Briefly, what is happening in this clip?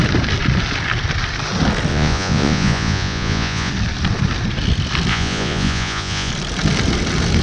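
Riding noise from a gravel bike: wind rushing over the camera microphone and the tyres rolling over a dirt trail, a steady rushing sound with a strong low rumble.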